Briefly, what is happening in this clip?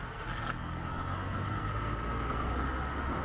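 Steady road and wind noise of a vehicle driving at highway speed.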